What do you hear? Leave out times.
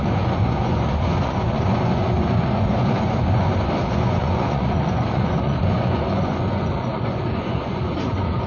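Manila LRT Line 1 electric light-rail train running at speed, heard from inside the car: a loud, steady rumble of the train on its rails.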